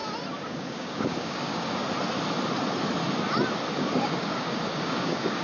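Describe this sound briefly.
Ocean surf breaking and washing steadily on a beach.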